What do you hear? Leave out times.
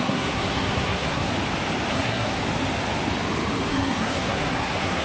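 Fast stream of whitewater rushing and cascading over rocks, a loud steady rush.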